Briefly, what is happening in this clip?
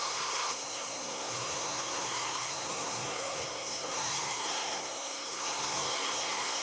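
Small electric motor of a freshly lubricated Piko BR 80 HO-scale model steam locomotive running, turning the wheels against a cleaning block pressed to them. Its whine dips in pitch and recovers several times, over a steady hiss of the wheels rubbing on the block.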